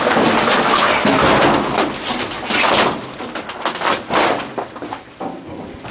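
Gypsum drywall sheets scraping and sliding over the steel side and bed of a dump truck, with several sharp knocks and thuds as the boards hit the metal.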